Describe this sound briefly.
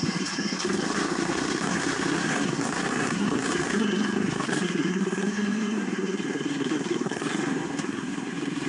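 Small engine of a lifted riding-mower mud buggy running under load, its revs rising and falling as it drives through tall grass.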